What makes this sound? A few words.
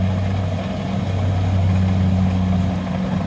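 combine harvester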